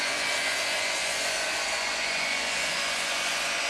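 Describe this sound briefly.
Loud belt-driven sliding compound miter saw.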